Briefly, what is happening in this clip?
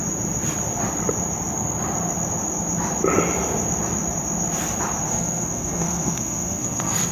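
A cricket trilling steadily on one high note, faint behind quiet room noise.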